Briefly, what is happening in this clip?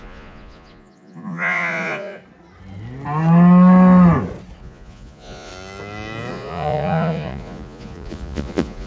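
Farm animals calling one after another: separate pitched calls, among them cattle mooing and a rooster crowing.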